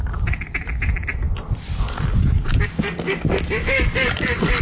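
Mallard hen-style quacking: a string of short calls, about three a second, each falling in pitch. It is preceded by a quick rapid chatter of high notes and cut by a sharp click near the middle.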